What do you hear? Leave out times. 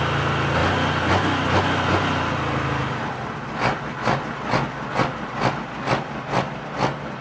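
John Deere 4640 pulling tractor's diesel engine running while an aerosol can hisses into its open air intake.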